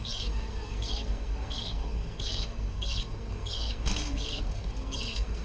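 Budgerigars chirping in short, high calls repeated about twice a second, with a single sharp click about three and a half seconds in.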